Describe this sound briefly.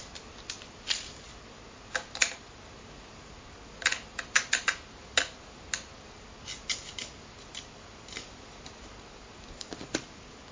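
Irregular sharp clicks and taps, some in quick runs of several: a pet rook's beak and claws pecking and tapping on a tabletop.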